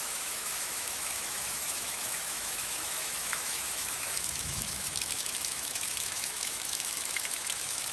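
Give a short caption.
Heavy rain falling steadily, with water pouring off a roof edge and drops splashing into puddles on a lawn.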